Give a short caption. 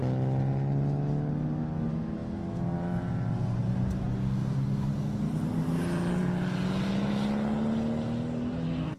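Cars lapping a race circuit one after another, among them an Audi A6 saloon and Honda Civics. Each engine revs up and falls back through the gears as it passes. The sound changes abruptly several times as the footage cuts from one car to the next.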